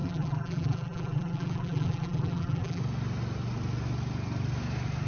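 Small gasoline engine of an antique-style ride car running steadily as the car drives along its guided track, with an even low hum.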